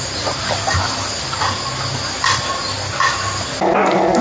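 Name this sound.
puppies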